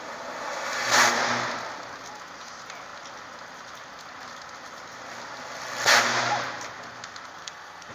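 Overhead power line arcing and burning at a utility pole: a steady crackling sizzle, swelling twice into a loud buzzing surge, about half a second in and again about five and a half seconds in.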